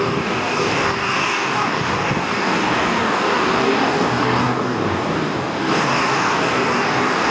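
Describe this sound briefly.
New York subway train approaching along an elevated structure, rolling slowly and rumbling.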